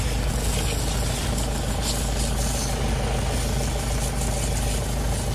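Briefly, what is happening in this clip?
Garden hose spray gun jetting water onto a mountain bike, over a steady low rumble.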